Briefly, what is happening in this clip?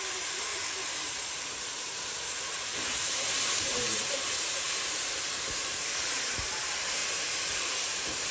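Sliced onions and cabbage sizzling hard in a hot oiled pan as they char for a wok-like flavour, stirred with metal tongs, with a few light knocks of the tongs against the pan.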